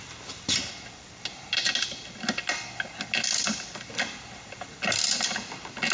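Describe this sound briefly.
Hand ratchet wrench with a 13 mm socket clicking through repeated short strokes as bolts are run down on the Aerovee engine's crankcase.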